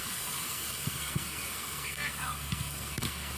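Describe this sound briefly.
An Australian rules football kicked off a boot.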